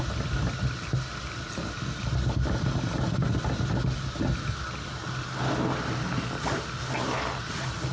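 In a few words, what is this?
sponge squeezing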